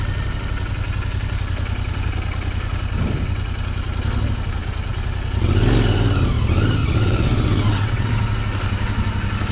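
Royal Enfield Continental GT 650's parallel-twin engine running at low speed, a steady low throb as the bike rolls slowly along. About five seconds in, a louder stretch of mixed noise lies over it for a few seconds.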